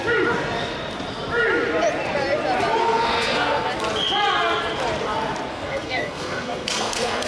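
Indistinct voices of spectators and coaches talking over one another in a large, echoing gym, with a few sharp knocks near the end.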